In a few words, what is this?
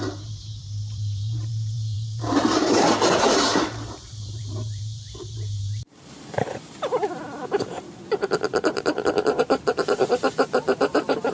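dog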